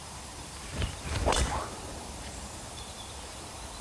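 Golf driver swung at a teed ball: a faint swish, then one sharp click of the clubface striking the ball about one and a half seconds in.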